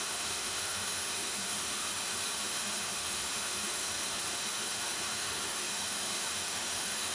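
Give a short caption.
Myford ML7 lathe running while a 22 mm carbide-tipped hole saw cuts into O1 tool steel: a steady machining noise with a constant high-pitched whine.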